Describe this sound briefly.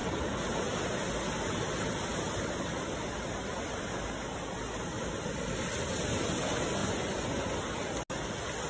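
Ocean surf washing onto the shore.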